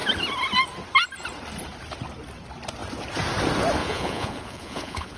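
Cavapoo puppy giving high-pitched yelps in the first second or so, one sharp rising yelp among them, then water splashing as she wades and lunges through shallow sea water after seashells.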